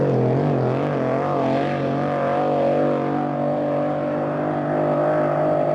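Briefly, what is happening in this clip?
Racing powerboat engines running hard at race speed as the boats pass, a loud steady engine note that wavers slightly in pitch.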